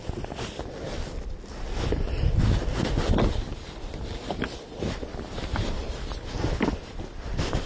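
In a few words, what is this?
wind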